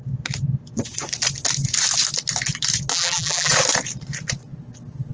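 Foil trading-card pack wrapper being crinkled and crumpled in the hands, a dense crackling that starts about half a second in and stops about four seconds in.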